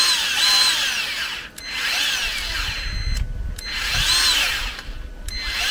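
Battery-powered grease gun motor running in four short bursts, each spinning up and winding back down in pitch, as grease is pumped into a tractor's front tie rod end fitting.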